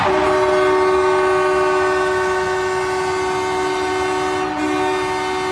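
Ice hockey arena goal horn blaring one long held chord of several steady tones, the signal that the home team has scored.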